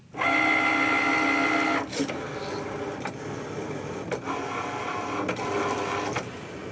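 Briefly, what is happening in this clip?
Cricut Maker cutting machine's motors whirring in runs of steady pitched tones, broken by three short pauses, as it draws the cutting mat in, moves the cutting carriage and feeds the mat back out.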